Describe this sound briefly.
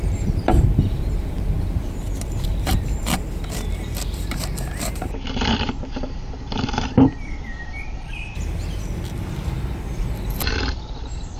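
A broad-bladed knife slicing kernels off an ear of sweet corn on a wooden board.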